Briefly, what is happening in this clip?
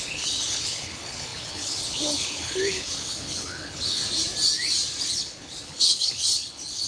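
A flock of lories calling together: a dense, continuous chatter of high chirps and screeches with many short rising and falling notes.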